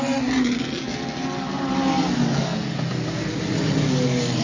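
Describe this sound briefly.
Several short-track race cars' engines running hard around the oval together, their pitches rising and falling as they accelerate and pass by.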